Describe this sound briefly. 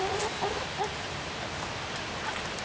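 Hens clucking.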